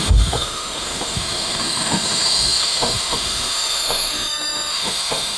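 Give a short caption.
Compressed air hissing into a semi truck's rear air-suspension bags as they are raised to test a new air-line fitting for leaks.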